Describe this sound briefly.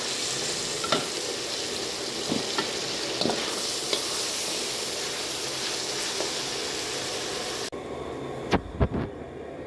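Pork and garlic sizzling in a hot carbon-steel wok as sauce goes in. A metal ladle scrapes and knocks against the wok while the meat is stir-fried.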